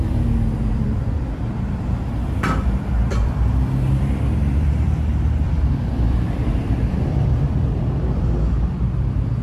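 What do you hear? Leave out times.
Road traffic on a city street: a steady low rumble of engines and tyres that swells as vehicles pass.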